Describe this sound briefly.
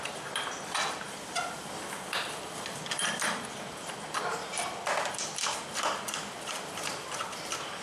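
Screwdriver driving the small screws of a power-tip end cap into a Two Brothers M2 exhaust muffler: irregular clusters of small metallic clicks and ticks.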